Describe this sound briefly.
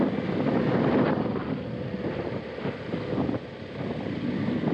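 BMW F800GS parallel-twin motorcycle engine running as the bike rides along a soft sandy track, heard from the rider's helmet.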